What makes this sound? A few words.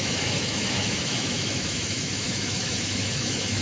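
metal part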